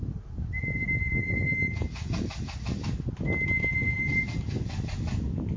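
Racing pigeons' wings clattering in two quick runs of even beats, about six or seven a second, as birds come down onto the loft over a steady low rumble. A steady high tone sounds twice, for about a second each time.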